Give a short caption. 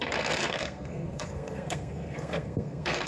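Playing cards being shuffled by hand.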